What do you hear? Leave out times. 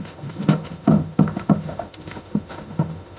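Big-headed turtle's claws and shell knocking and scraping against the glass of its aquarium as it clambers.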